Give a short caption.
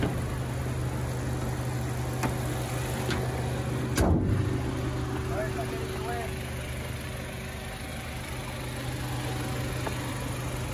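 The Mazda3's SkyActiv petrol engine idling steadily and smoothly.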